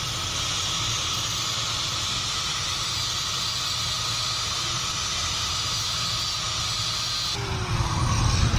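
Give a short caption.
Angle grinder with an abrasive disc grinding metal on a transmission housing.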